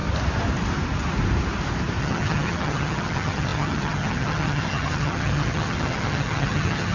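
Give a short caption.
Steady rain falling in a thunderstorm, with a low rumble of thunder underneath.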